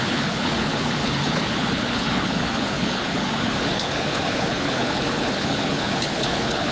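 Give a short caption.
Loud, steady rushing drone of a charcoal grill stall's exhaust fan.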